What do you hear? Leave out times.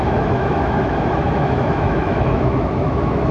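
Cabin noise of a Kawasaki Nippon Sharyo C751B metro train running.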